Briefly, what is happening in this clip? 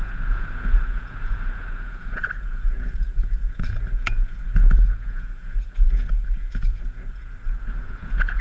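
Downhill mountain bike descending a rough dirt trail, heard from a helmet-mounted camera: a steady rush of wind and rolling rumble, with frequent knocks and rattles as the bike hits roots and rocks, a few of them loud jolts.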